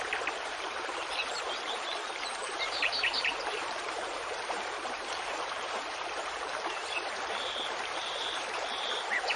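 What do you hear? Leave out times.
Steady rush of running water, as from a stream.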